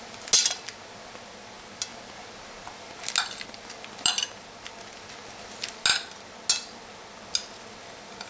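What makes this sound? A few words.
spoon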